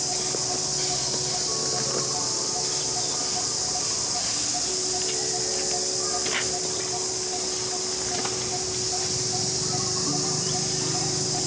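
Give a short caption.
Steady, high-pitched insect chorus from the surroundings.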